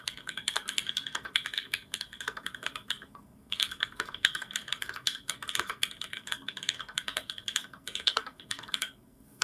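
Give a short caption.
Continuous typing on a Canoe Gen2 custom mechanical keyboard with an aluminium plate, lubed and filmed Alpaca linear switches and GMK ABS keycaps.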